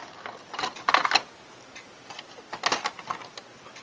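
Plastic LEGO bricks clicking and knocking as a section of a large LEGO ship model is pulled off its studs and handled, in three clusters of short sharp clicks.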